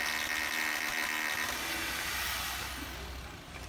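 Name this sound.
concrete vibrator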